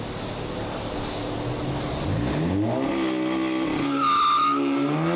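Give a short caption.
Audi sedan pulling away and accelerating hard past the camera.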